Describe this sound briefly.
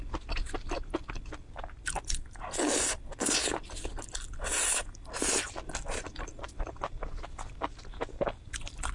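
Close-miked chewing and biting of skewered grilled sausages and meat in sauce: a steady run of wet mouth clicks and crunches.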